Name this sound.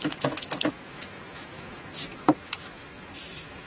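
trigger switch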